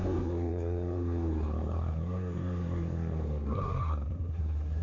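Honda Grom's 125 cc single-cylinder engine under way, heard from the rider's seat. Its revs climb, then the note drops about two seconds in and falls away to a low, steady run.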